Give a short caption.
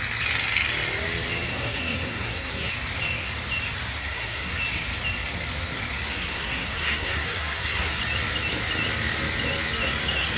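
Echo SRM230 two-stroke string trimmer running steadily, trimming grass.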